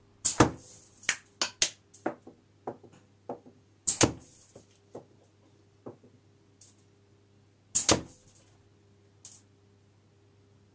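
Three shots from a homemade board-cut wooden slingshot with Theraband bands, about three and a half seconds apart. Each is a quick double crack, with lighter sharp clicks and knocks in between.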